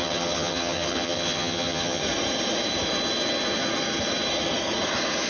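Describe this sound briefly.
Electric air blower running steadily, forcing air through a hose into a large vinyl inflatable.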